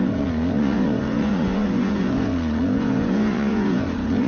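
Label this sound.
dirt bike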